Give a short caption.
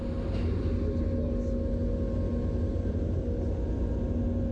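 Steady machinery hum: a continuous low rumble carrying fixed, unchanging tones.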